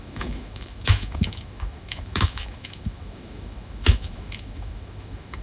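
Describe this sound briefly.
Sharp little clicks and scratchy rubbing as fingers pick and scrape the hardened remains of an old rubber ink sac off a vintage fountain pen's section.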